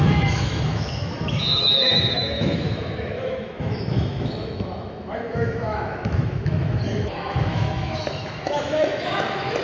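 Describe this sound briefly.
A basketball bouncing on a gym's hardwood floor during play, with players and bench voices shouting.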